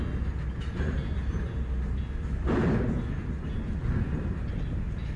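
Loaded diesel cargo truck driving across a steel-grated ferry dock and ramp: a steady low engine rumble with clattering and clanking as the wheels roll over the metal plates, loudest about two and a half seconds in.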